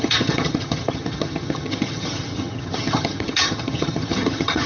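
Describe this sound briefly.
Large makeup sponge patted against a face, close-miked: about six short pats with quiet gaps between them, several coming in pairs.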